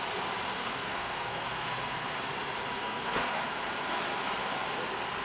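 Roomba robot vacuum running, a steady whir from its vacuum motor and brushes, with one sharp click about three seconds in.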